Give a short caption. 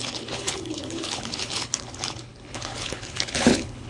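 Plastic packaging crinkling as it is handled.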